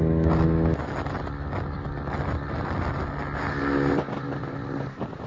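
Single-cylinder 125 cc motorcycle engine running at road speed, heard from the saddle: a steady engine hum for about the first second, then mostly wind and road rush, with the engine tone coming through again about three to four seconds in.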